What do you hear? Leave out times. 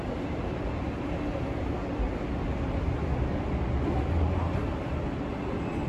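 R160B New York City subway car heard from on board.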